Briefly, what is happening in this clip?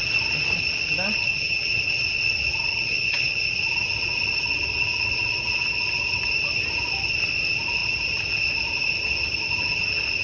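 Steady insect chorus in forest: one unbroken high-pitched whine with a fainter overtone above it, and a weaker on-and-off lower tone.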